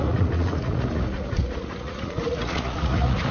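Riding a Sur-Ron electric dirt bike: wind noise on the microphone over a steady rumble, with a faint wavering whine from the electric motor.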